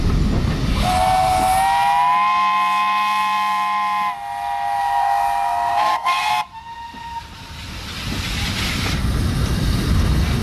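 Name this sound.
steam whistle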